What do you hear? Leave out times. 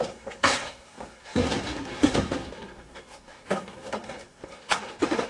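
Irregular clattering, knocking and banging as a bicycle is handled and moved about in a workshop doorway.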